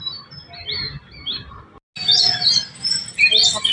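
Small birds chirping: a few faint, scattered high chirps at first, then about two seconds in a busier chorus of many quick chirps.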